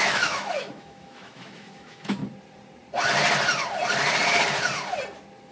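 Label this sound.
sewing machine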